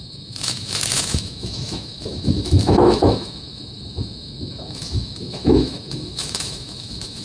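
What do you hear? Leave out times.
A Russian Blue kitten playing with a feathered wand toy on a chenille mat: irregular rustling and scratching of feathers and claws, with a few sharper thumps.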